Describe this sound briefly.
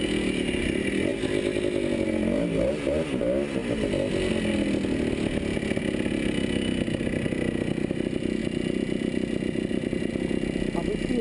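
A 1974 Yamaha DT175's single-cylinder two-stroke engine being ridden.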